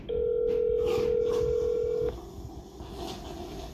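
Telephone ringback tone heard through a smartphone's speaker: one steady ring about two seconds long, starting a moment in, while the outgoing call rings unanswered.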